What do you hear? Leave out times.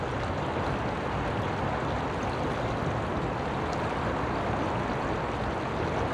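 Steady rush of running water from a small river, an even hiss that holds without a break.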